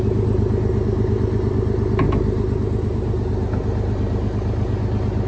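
Heavy diesel engine running steadily at a constant speed, with one brief sharp sound about two seconds in.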